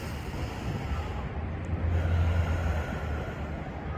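A slow, deep breath in and out close to the microphone, over a steady low hum that grows louder about halfway through.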